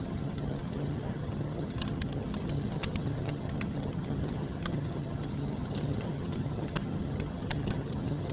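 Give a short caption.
Flamethrower firing: a continuous, loud rushing flame noise with sharp crackles and pops scattered through it.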